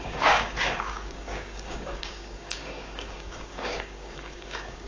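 Kitchen tongs lifting and pressing soft, oily roasted red pepper pieces into a glass bowl: faint wet squelches and light taps, a handful scattered through.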